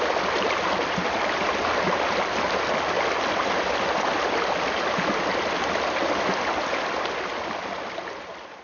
中路坑溪, 埔里鎮桃米里 - Flow
Bird calls, Brook, Flow
Zoom H2n MS+XY
26 August 2015, ~17:00